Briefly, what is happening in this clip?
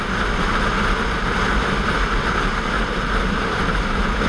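Sport motorcycle cruising at a steady highway speed: a constant engine drone under a steady rush of wind over the microphone, with no revving or gear changes.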